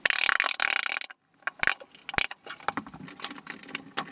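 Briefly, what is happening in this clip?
Rapid clicking, scraping and rattling of hand tile work: a rubber grout float and sponge worked over a hexagonal mosaic tile floor.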